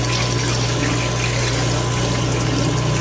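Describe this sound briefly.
Cooking oil filtration machine pumping hot fryer oil: a steady low pump hum under the continuous splash of oil pouring from its stainless steel wand onto the fryer's burner tubes, rinsing debris out of the vat.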